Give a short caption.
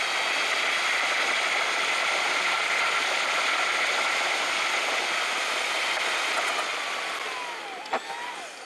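Car cabin noise while driving, fast-forwarded: a steady, high rush of road and engine noise.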